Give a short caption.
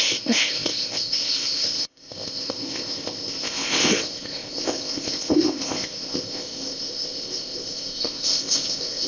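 Insects chirring steadily in a high, fast-pulsing drone, with scattered knocks and clatters of pots and wood being handled.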